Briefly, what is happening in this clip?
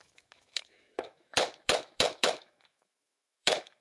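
9mm Glock pistol fired in quick strings of two to four shots.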